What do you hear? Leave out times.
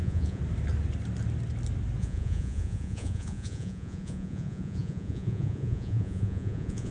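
Low rumble of road traffic.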